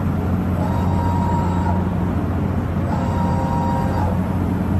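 DMG Mori DMU 125 monoBLOCK 5-axis machining center moving its swivel rotary table, with the axis drives giving two whines of about a second each, about a second and two and a half seconds in, over a steady machine hum.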